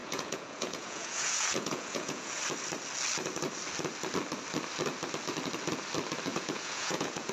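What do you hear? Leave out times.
Aerial fireworks display: many shells bursting in a dense, rapid barrage of bangs that keeps going without a pause.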